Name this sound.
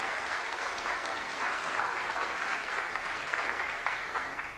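applause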